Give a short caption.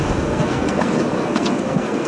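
Wind buffeting the microphone over sea water washing and lapping among shoreline rocks.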